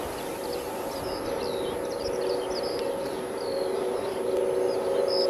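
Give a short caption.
Birds chirping in short, scattered calls.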